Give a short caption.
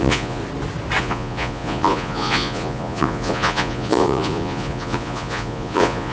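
Tennis balls struck by rackets and bouncing on a clay court during serves and rallies.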